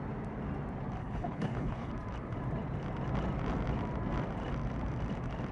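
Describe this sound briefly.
Car driving along a mountain forest road, recorded by a dashcam: a steady engine and tyre rumble with frequent small ticks and knocks throughout.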